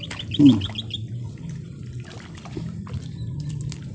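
Pond water splashing and dripping, loudest in one sudden splash about half a second in, with scattered drips after it. A quick run of high chirps sounds over the first second.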